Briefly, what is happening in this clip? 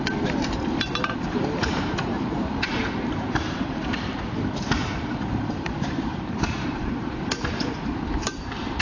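A farrier's hammer strikes a red-hot draft horseshoe on an anvil while the shoe is being forged to shape.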